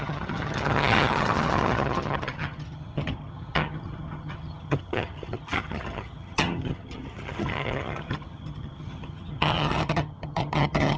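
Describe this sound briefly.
Cardboard boxes and plastic bags being shoved and rummaged through inside a metal dumpster: irregular knocks, scrapes and clicks.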